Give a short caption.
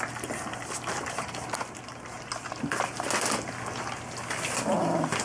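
Six three-week-old golden retriever puppies lapping and slurping wet mush from a stainless steel puppy feeding pan: a steady run of small wet smacks and clicks, with a few sharper ticks against the pan.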